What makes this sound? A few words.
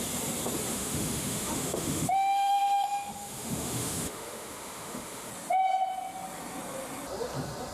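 steam whistle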